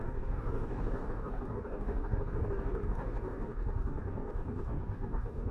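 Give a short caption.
Royal Enfield single-cylinder motorcycle engine running while the bike is ridden along the road, picked up by a helmet-mounted camera.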